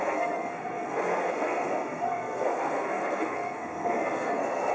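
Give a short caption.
A JR Freight container train rolls slowly through a level crossing, its wagon wheels clacking over the rail joints. Over the train noise, the crossing's warning bell dings steadily and repeatedly.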